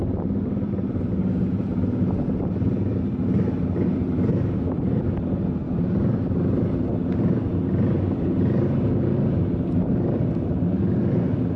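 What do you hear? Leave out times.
A motorcycle engine running steadily at an even speed, with wind buffeting the microphone.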